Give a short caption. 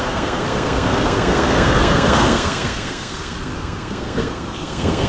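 Surf on a sandy beach.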